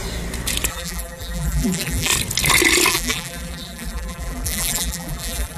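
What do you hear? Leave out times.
Water splashing and trickling along a metal gutter channel into a drain pit as it is poured in to test the flow.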